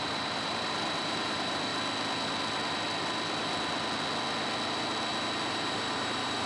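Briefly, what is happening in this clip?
Helicopter on pontoon floats running steadily, with a constant high-pitched whine over the engine noise that holds without change.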